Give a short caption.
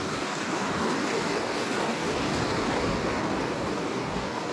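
A small, rocky mountain creek running over stones and through riffles, a steady rush of water.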